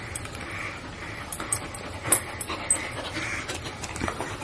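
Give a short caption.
Large dog panting softly in steady puffs, with a few sharp clicks as its teeth mouth a toy held in a baby's hands.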